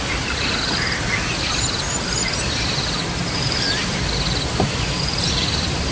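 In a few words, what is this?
insect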